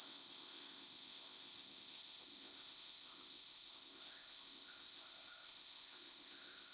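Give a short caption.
A steady, high-pitched chorus of insects chirring in grass.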